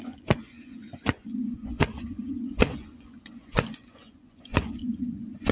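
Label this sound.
knocks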